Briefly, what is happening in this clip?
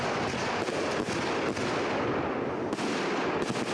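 Aerial firework shells bursting in a dense barrage: many overlapping bangs in quick succession, with crackling, loud throughout.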